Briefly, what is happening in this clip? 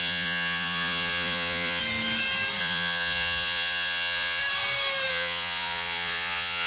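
Handheld electric wood router running with a high whine, cutting a half-round profile into the edges of a wooden chair frame; its pitch sags again and again as the bit bites into the wood and recovers between cuts.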